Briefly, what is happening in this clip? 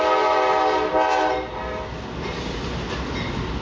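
A freight train rolling past with a steady rumble and clatter of wheels on rail.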